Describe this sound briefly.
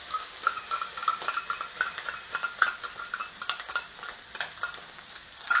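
Flat rice noodles frying and sizzling in hot oil in a wok, with a metal spatula scraping and clicking against the pan as they are stir-fried.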